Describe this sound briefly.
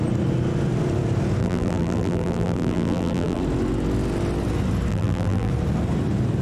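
Motorcycle and road-traffic engines running together in a steady, loud mix.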